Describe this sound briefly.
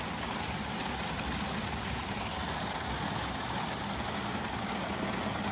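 WashTec SoftCare Bravo rollover car wash running through its wash program.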